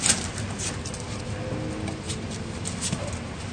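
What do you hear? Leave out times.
Icelandic dogs' paws and claws clicking and pattering irregularly on concrete patio tiles as adults and puppies scamper and play.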